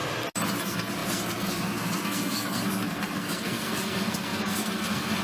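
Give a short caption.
Small crawler bulldozer's diesel engine running steadily under load as it pushes drainage gravel, with scattered light ticks of track and stone clatter.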